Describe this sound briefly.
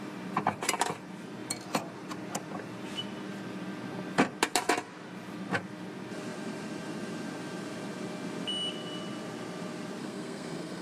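Steady hum of a CNC milling machine with scattered sharp metallic clicks and knocks as tools are fitted into holders and set up in the machine.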